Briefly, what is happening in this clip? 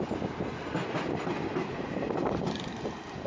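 Wheels of a fast-passing train of parcel vans clattering over the rail joints: a rapid, irregular clickety-clack over a steady rumble as the last vans rush by.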